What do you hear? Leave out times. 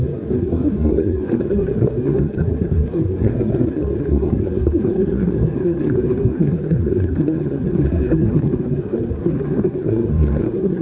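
Steady, muffled underwater rumble and bubbling, recorded by a camera under water, while air streams up in bubbles from the air-fed sea-walking helmets and their hoses.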